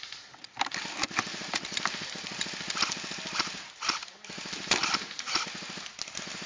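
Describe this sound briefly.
Airsoft guns firing on full auto.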